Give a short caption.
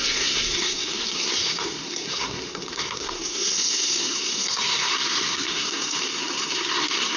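Trout fillets and trout eggs sizzling in butter in a small camp frying pan, a steady frying sound with a few light clicks and knocks.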